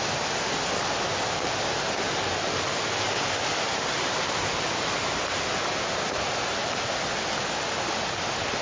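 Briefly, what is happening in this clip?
Steady rush of falling water, with a few light clicks scattered through it.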